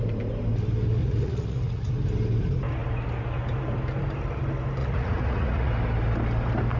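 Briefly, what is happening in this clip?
SUV engine running steadily with a low hum, its tone shifting abruptly a few times.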